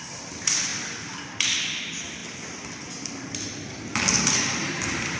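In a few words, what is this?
impact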